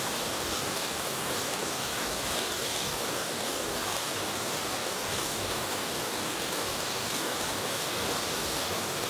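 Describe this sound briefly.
Waterfall rushing steadily: an even, unbroken hiss and splash of falling water that holds the same level throughout.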